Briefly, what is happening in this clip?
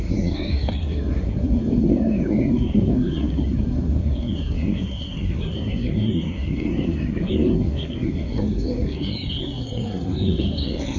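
Several small birds singing, a busy mix of short chirps and trills, over a steady low background rumble.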